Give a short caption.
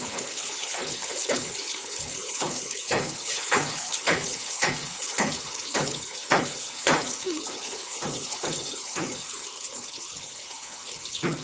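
Hot oil sizzling in a frying pan as pieces of fish offal (roe and liver) are put in.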